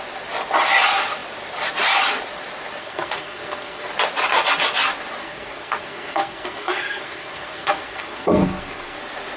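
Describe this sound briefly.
Kitchen knife cutting raw chicken on a plastic cutting board: light taps of the blade on the board.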